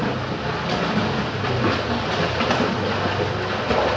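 Swimmers splashing in a pool, a steady wash of kicking and arm strokes with small irregular splashes.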